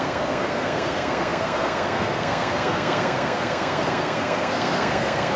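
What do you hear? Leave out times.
Ocean surf breaking, a steady rushing wash that rises and eases only slightly.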